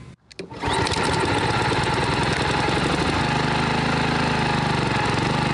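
Honda HRX217 walk-behind mower's gas engine running steadily. It cuts in about half a second in, and a deeper hum grows in about halfway through.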